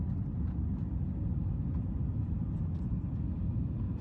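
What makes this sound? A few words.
airliner cabin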